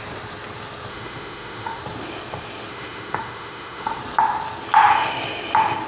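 Wooden spatula stirring sliced onion and garlic in a non-stick frying pan over faint sizzling; from about one and a half seconds in it knocks and scrapes on the pan several times with a short ring, loudest about four and a half seconds in.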